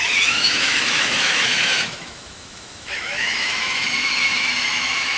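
Electric motor of a robotic snow shovel whining in two spells of about two seconds each, with a pause between; the second spell rises in pitch as it spins up, and each cuts off suddenly.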